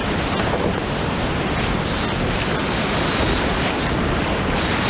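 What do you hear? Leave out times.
Whitewater rapids rushing and churning close around a kayak, a loud steady roar of water with splashing right at the microphone.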